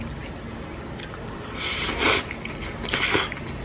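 Close-miked eating sounds: a mouthful of shrimp and tomato linguine being chewed, with small clicks and two short noisy bursts about two and three seconds in.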